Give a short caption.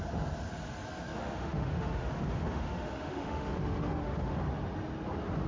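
Keihin-Tohoku Line E233-series electric commuter train pulling out and picking up speed past the platform, its wheels clacking over the rail joints.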